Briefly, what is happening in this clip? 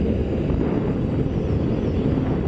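Wind noise from the airflow of a paraglider in flight buffeting an action camera's microphone: a loud, steady low rumble.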